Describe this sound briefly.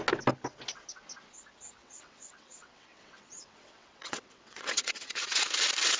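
Wooden tool handle being hand-sanded with a sanding sponge: a rough rubbing hiss in back-and-forth stretches with short breaks.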